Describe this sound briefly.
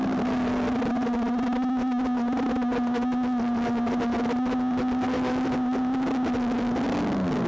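FPV quadcopter's motors and propellers whining at a steady pitch, loud.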